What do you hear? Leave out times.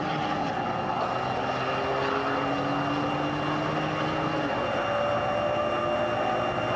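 Diesel pickup truck accelerating hard down a drag strip from a standing start.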